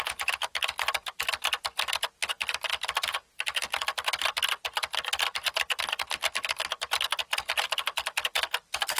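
Rapid keyboard typing clicks, many per second, with short pauses about one second and three seconds in.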